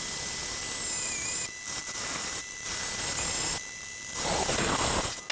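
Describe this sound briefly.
Bandsaw running and cutting through aluminium plate: a steady high whine and hiss from the blade, with short falling squeals as the plate is fed and turned along a curve.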